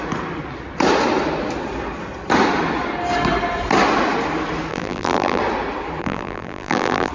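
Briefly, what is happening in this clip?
Tennis rally in a large indoor tennis hall.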